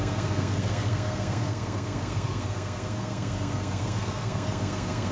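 Ferry's engine running steadily at cruising speed, a low drone, under the rush of water churned along the hull.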